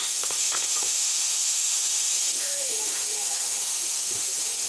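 Dough pieces deep-frying in hot oil, a steady sizzle, with a few light clicks of a metal slotted spatula against the pot in the first second. The sizzle cuts off suddenly near the end.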